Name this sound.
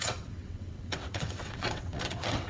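handling noises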